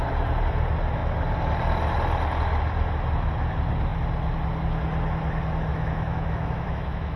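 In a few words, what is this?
truck engine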